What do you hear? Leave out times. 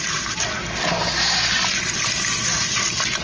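Hands squeezing and crumbling lumps of wet, gritty brown dirt in a basin of muddy water, with sloshing and squelching.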